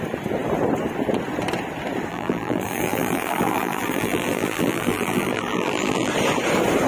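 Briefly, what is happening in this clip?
Wind buffeting the microphone while riding, with the rush of a vehicle and road noise underneath.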